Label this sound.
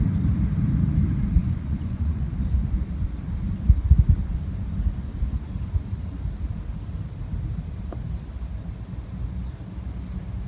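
crow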